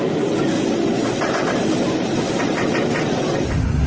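Spray-painting noise: a steady mechanical running, likely the air compressor feeding the spray gun, with short hissing bursts from the spray gun. About three and a half seconds in, the sound changes and a deeper low hum comes in.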